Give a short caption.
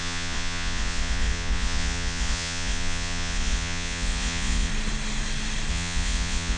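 Motorboat under way: the engine runs with a steady drone while water rushes past the hull and wind buffets the microphone.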